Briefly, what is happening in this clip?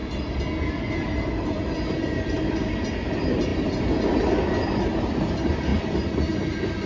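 Freight train cars, tank cars and covered hoppers, rolling steadily past: a continuous noise of steel wheels running on the rails.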